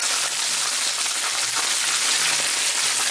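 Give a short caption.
Battered skate-wing (kasube) karaage deep-frying in hot oil in a frying pan, a steady sizzle as the pieces are turned with chopsticks.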